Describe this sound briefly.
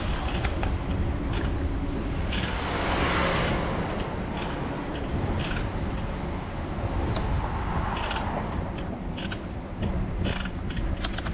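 A bicycle in motion: a steady low rumble of wind and road on the microphone, with frequent sharp clicks and rattles from the bike jolting over an uneven street.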